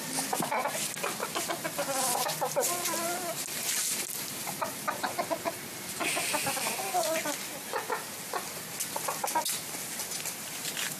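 Chickens clucking in short, bent calls, with a scatter of sharp clicks between them.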